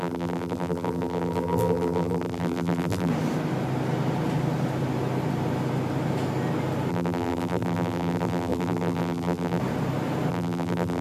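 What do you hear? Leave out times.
Bus interior noise: the engine and the road rumbling steadily.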